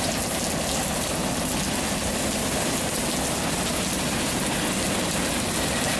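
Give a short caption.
Freight cars of a CSX manifest train rolling past in the rain: a steady noise of wheels on rail mixed with the hiss of rain.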